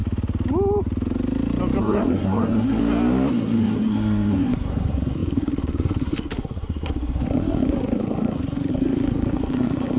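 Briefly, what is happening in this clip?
Dirt bike engine being ridden on a narrow trail.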